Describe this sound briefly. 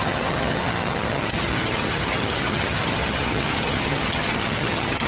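Steady rain falling on garden plants and wet paving.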